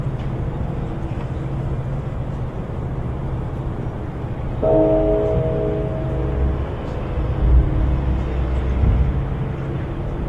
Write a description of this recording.
New Year temple bells and fireworks, beginning just before 1 January 2015. The recording was trimmed with Audacity on CentOS (Linux). No other processing was done. Max amplitude -2.2dB was preserved as-is from the recorder.